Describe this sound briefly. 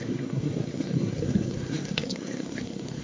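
A steady low engine drone, with light clicks and rattles now and then.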